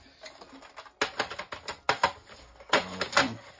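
Hard plastic parts of an RC tank turret clicking and knocking together as the cut turret floor is pushed down into place. The clicks come in three quick runs about a second apart.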